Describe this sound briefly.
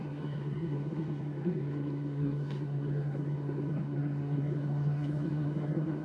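Airliner engines and cabin noise heard from inside the cabin as the aircraft rolls along the ground: a steady low drone with a hum.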